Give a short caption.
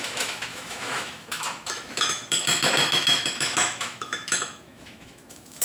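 A metal spoon stirring thick sugar syrup in a glass measuring cup, scraping and clinking against the glass.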